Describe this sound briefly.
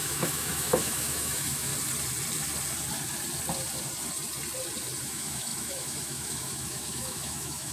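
Chopped onion, garlic and tomato sizzling in hot oil in a pot while a wooden spoon stirs them, with frequent short knocks of the spoon against the pot.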